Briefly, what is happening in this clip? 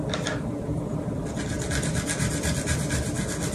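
Garlic cloves grated on a fine metal rasp grater.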